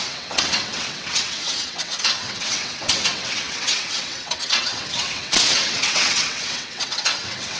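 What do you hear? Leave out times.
Automatic wire mesh welding machine running its cycle: sharp metallic clanks from the welding heads and wire feed, with repeated bursts of hiss and crackle as the spot welds throw sparks.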